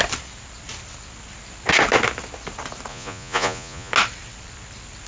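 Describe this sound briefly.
Small objects being handled on a work surface.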